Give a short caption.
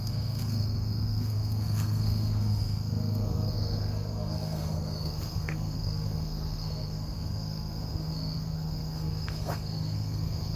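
Insects chirping in a steady, pulsing chorus, over a steady low hum, with a few faint clicks from handling.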